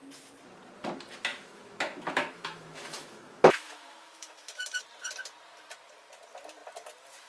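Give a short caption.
Hands working on a kitchen base unit: scattered clicks and knocks as a cupboard door is moved and a quick-release bar clamp is positioned.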